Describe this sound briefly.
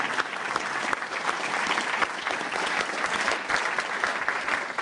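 Audience applauding steadily, with one pair of hands clapping close by.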